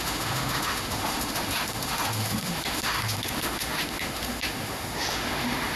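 Newborn rabbit kit suckling at its mother's nipple: a soft, irregular smacking patter, with a quick run of about eight sharp clicks around the middle.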